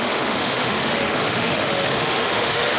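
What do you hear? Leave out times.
A pack of open-wheel dirt-track race cars running loudly around the track, several engines at once, their pitches wavering up and down as they go through the turns.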